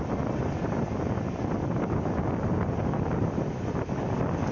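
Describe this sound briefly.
Steady wind buffeting the microphone held outside a moving passenger train, over the continuous rumble of the coaches running along the track.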